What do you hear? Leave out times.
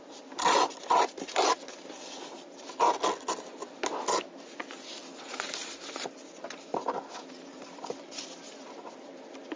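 Sheets of coloured paper and card handled on a table.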